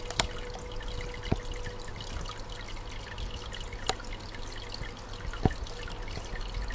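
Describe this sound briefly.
Aquarium water trickling and dripping steadily over a steady hum, with a few faint ticks.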